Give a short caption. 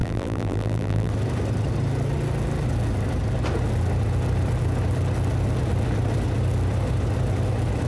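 ATV engine running steadily at cruising speed, with a few brief clicks and knocks as the machine travels over the gravel track.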